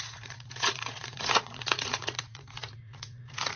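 Allen & Ginter trading-card pack wrapper being torn open and crinkled by hand: a dense run of irregular crackles that thins out after about two and a half seconds, with one last crackle near the end.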